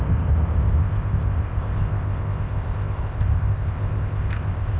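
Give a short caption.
Outdoor ambience.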